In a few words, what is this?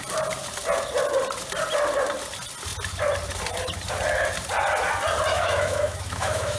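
poultry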